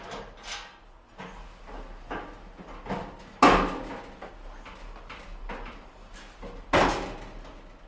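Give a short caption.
Sheet-metal panels of a gas range being handled and screwed back on.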